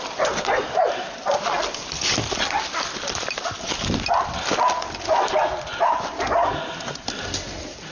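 Hunting dogs barking repeatedly, two or three short barks a second, as they bay and fight a cornered wild boar. Sharp crackles of dry leaves and twigs come through between the barks.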